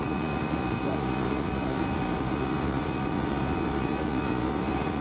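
Airbus A320 cabin noise during the climb after takeoff: the steady drone of the turbofan engines and rushing air heard from inside the cabin, with a few steady whining tones from the engines above it.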